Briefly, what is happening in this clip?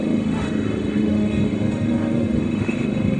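A motor vehicle engine running steadily.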